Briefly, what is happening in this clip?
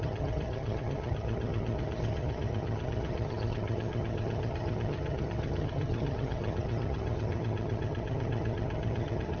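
Diesel engine idling steadily.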